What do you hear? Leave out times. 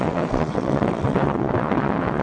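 Wind and road noise from riding along a road in a moving vehicle: a steady rush.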